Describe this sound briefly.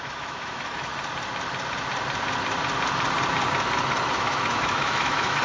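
Car engine idling with the A/C running, and refrigerant hissing into the low side as the gauge manifold's valve is opened during recharging.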